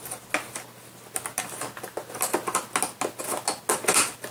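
Irregular light clicks and scratches of hands working on the plastic floor head of a Shark vacuum cleaner. They start sparse, then come faster and louder after about a second and a half.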